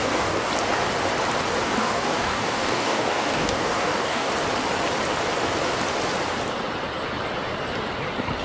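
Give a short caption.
Steady rushing of water filling the forest.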